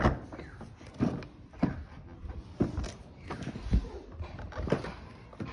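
Irregular light knocks and clatters of a broken plastic toy ride-on tricycle being pushed and handled on concrete, about one or two a second.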